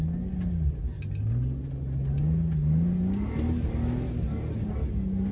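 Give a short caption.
Off-road Jeep's engine idling steadily.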